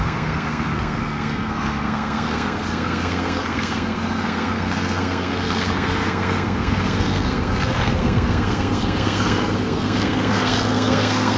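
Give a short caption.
International 1466 tractor's turbocharged six-cylinder diesel running hard under full load as it drags a weight-transfer sled, growing louder through the pull.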